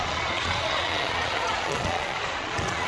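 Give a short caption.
Volleyball gym ambience in a large echoing hall: voices of players and spectators talking and calling, over repeated thuds of volleyballs being hit and bouncing on the court, with short high squeaks of sneakers on the floor.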